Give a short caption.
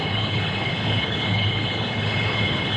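Loud, steady machinery noise in a plant room: a constant low hum with several steady high whines over it, from the machines running there.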